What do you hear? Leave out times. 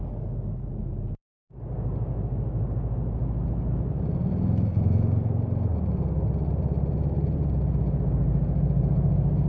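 Cabin noise of a Volkswagen convertible driving at highway speed: steady engine and road noise with a low hum, carrying the rattle-buzz that the owner traces to the overhead console holding the lights and microphone and that the dealer calls normal for a convertible.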